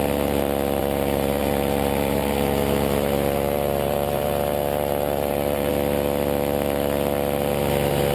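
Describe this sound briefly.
Paramotor engine and propeller running steadily in flight.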